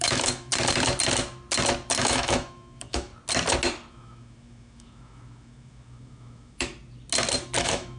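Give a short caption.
A 1908 Hammond No. 2 typewriter being typed on. Its hammer strikes the paper against the type shuttle from behind in quick, irregular keystrokes.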